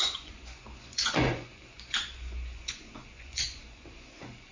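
A few soft, scattered clicks and ticks, five or six spread irregularly, the clearest about a second in.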